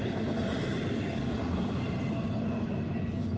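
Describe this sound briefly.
Double-stack intermodal well cars rolling past close by: a steady, loud rumble of steel wheels on rail, with a thin high-pitched wheel squeal wavering in and out.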